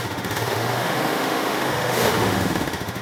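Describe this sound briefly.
Honda Rancher 420 ATV's single-cylinder four-stroke engine idling.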